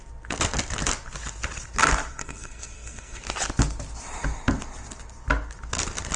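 A deck of oracle cards being shuffled by hand: a run of quick, irregular papery snaps and slides, with one sharper, louder snap about one and a half seconds in.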